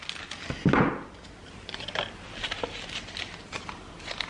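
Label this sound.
plastic bag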